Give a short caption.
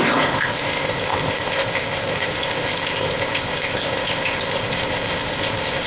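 Panko-breaded catfish pieces deep-frying in hot oil in a stainless steel pot: a steady sizzle full of fine crackles. There are a few louder bursts.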